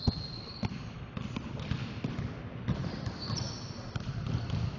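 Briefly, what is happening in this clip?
Basketballs bouncing on a hardwood gym floor in irregular dribbles, with a few short high squeaks.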